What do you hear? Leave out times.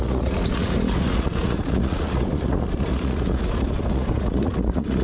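Enduro dirt bike engine running at low revs over rough ground.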